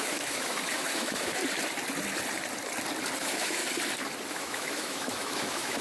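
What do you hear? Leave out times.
Small sea waves washing against a rocky shore.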